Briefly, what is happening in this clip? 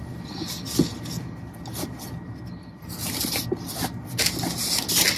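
Cotton drawstring dust bag and tissue paper rustling as a leather boot is slid out of the bag, with a few light taps and clicks, and a denser stretch of rustling late on.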